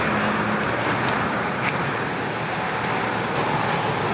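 Steady city traffic noise, an even wash of passing cars with a faint engine hum in the first second.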